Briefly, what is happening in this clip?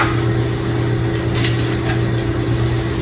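A few light clicks and taps from spice containers being picked up and handled while a fish is seasoned, over a steady low hum.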